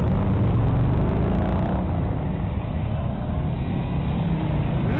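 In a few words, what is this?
motorcycle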